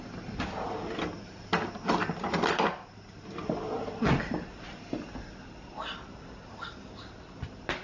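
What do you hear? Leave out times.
Kitchen handling noises: a kitchen cabinet opened and shut, and a ladle clattering against an enamelled cast-iron pot. They come as a run of separate knocks.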